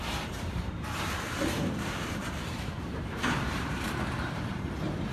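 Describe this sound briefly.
Freight train wagons and tank cars rolling past, their wheels giving a steady low rumble on the rails.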